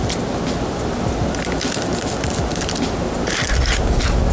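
Metal server cutting through a lemon bar's crust on parchment paper: scattered crackles and crunches, with a low rumble starting about three and a half seconds in.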